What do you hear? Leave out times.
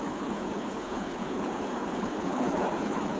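Keio 7000 series electric train with field-chopper control running and slowly gathering speed: traction motor hum with faint steady whines and wheel-and-rail noise, heard from inside the car. Now and then a sharp knock passes as the wheels cross rail joints.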